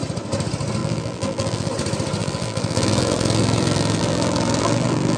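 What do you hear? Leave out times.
Small outboard boat motor running steadily.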